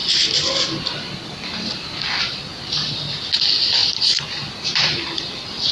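Footsteps on a hard marble floor: scattered sharp clicks and scuffs of shoes, the loudest few coming close together a little past the middle.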